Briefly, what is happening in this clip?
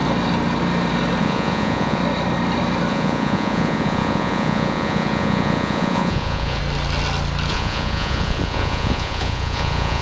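Ventrac tractor running with its Tough Cut brush-cutter deck engaged, a loud steady drone as it mows through overgrown brush and tall grass.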